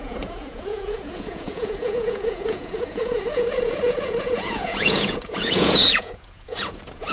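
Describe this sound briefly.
Radio-controlled crawler truck's electric motor and gear drivetrain whining under load as it crawls over tree roots.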